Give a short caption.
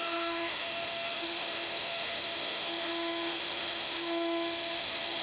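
Mini CNC router spindle running with a steady whine as its tapered carving bit mills a relief into wood, the cutting tone swelling and easing irregularly as the bit moves through the cut.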